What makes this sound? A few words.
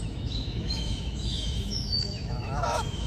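goose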